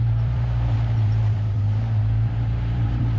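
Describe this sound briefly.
ATV engine running at low speed over rough trail.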